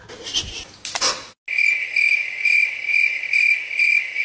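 High-pitched chirping in a steady rhythm of about two chirps a second, like a cricket, starting abruptly about one and a half seconds in after a brief click.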